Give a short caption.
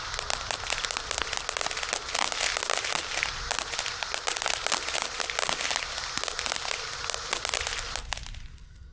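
Ground firework fountain burning: a steady hiss of sparks.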